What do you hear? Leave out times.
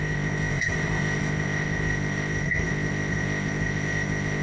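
Steady electrical buzz and hiss from the nest webcam's audio feed.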